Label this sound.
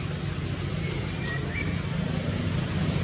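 hum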